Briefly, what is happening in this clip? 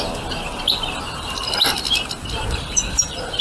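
Small finches, European goldfinches among them, calling at a seed-baited trap cage: short, high chirps and twitters scattered irregularly, a few sharply louder, over a faint low steady hum.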